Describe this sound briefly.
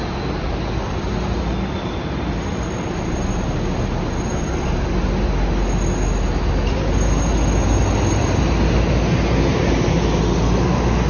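City buses pulling away in a covered concrete bus interchange, with a steady diesel engine rumble that swells as a bus accelerates.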